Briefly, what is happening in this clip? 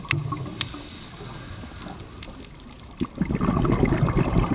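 Scuba diver's regulator breathing underwater.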